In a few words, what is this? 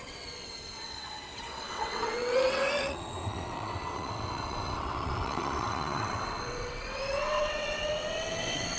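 electric race car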